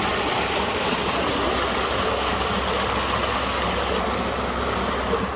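Creek water rushing steadily over a small rocky cascade. The higher splashing fades a little about four seconds in.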